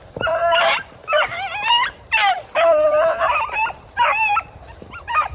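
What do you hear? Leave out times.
Beagles baying as they run a rabbit track.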